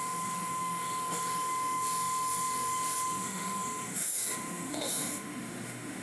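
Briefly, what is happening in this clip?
Automatic car wash tunnel machinery running.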